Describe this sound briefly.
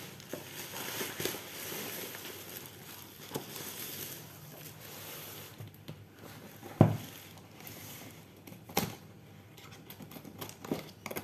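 Bubble wrap and cardboard packaging being handled and unwrapped.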